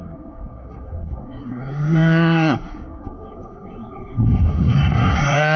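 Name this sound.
cattle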